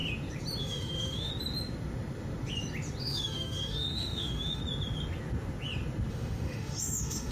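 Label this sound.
birds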